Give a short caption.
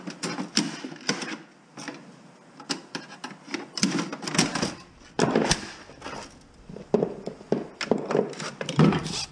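Irregular bouts of clattering and knocking from a steel computer case as it is handled and taken apart, its sheet-metal panels and drive cage rattling, with quiet gaps between.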